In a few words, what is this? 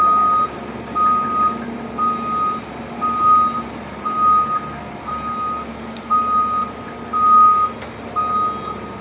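reversing alarm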